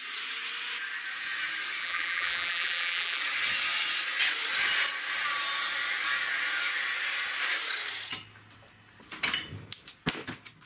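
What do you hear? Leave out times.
Angle grinder cutting a square steel profile tube clamped in a vise.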